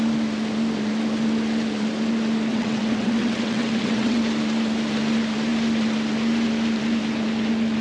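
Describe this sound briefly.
Sea-Doo GTX 170 personal watercraft running at a steady cruising speed: an even engine and jet-pump drone that holds one pitch, over a constant rush of water along the hull.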